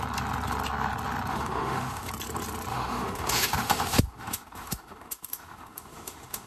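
A Beyblade top spinning on a plastic stadium floor with a steady whirring buzz. About three seconds in, a second top is ripped off its launcher with a brief rush and lands with a sharp clack. After that, the two tops spin together with scattered clicks as they knock into each other.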